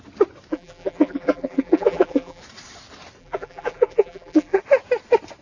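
Spotted hyena giggling: two quick runs of short, pitched, laugh-like calls, each run lasting about two seconds, with a short pause in the middle.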